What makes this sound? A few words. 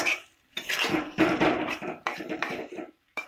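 spatula and pan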